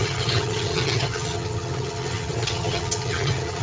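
Long kitchen knife slicing through a raw salmon fillet on a plastic cutting board: a few faint soft taps and squishes over a steady low hum.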